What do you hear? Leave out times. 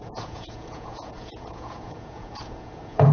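Small clicks and scrapes of a screwdriver and hands working on the partly dismantled barrel of a Sigma 10-20mm lens.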